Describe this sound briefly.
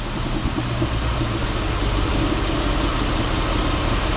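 2011 Ford Mustang GT's 5.0-litre V8 on its stock exhaust starting up and settling into a steady idle.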